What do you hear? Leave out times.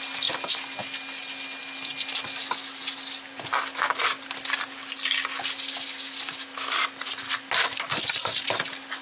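Hand work on a plywood subfloor: scraping and rubbing against the wood, broken by many quick clicks and knocks, over a steady low hum.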